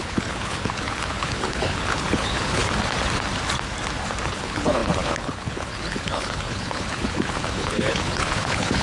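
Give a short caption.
Rain falling, with an even hiss and many small drop taps close to the microphone.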